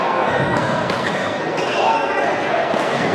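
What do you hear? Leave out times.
Busy badminton hall: chatter of many players' voices, with frequent sharp, irregular racket hits on shuttlecocks from the courts around, all echoing in the large hall.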